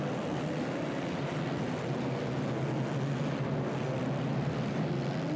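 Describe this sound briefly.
Engines of several compact demolition-derby cars running and revving together in a loud, steady din, their pitch rising and falling as the drivers work the throttles.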